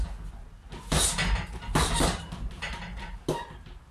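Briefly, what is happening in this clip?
Punches landing on a hanging heavy punching bag, about a dozen hits at irregular intervals in short bursts.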